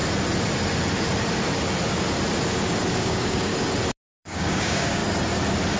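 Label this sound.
diesel generator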